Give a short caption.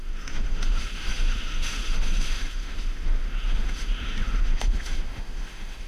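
Mountain bike ride on a dirt and leaf-covered trail.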